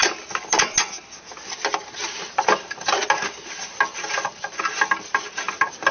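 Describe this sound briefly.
Screwdriver driving a screw into a Dell OptiPlex 760's plastic fan shroud, knocking against the case: scattered clicks and scrapes.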